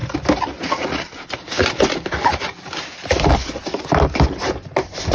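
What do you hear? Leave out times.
Boxed items and packaging being slid out of a cardboard box and handled: irregular rustles, scrapes and light knocks.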